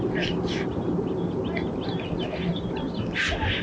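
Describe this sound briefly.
Small birds chirping, many short calls in quick succession.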